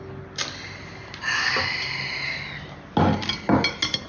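A ceramic plate being set down on a kitchen countertop: a quick run of sharp clinks and knocks starting about three seconds in.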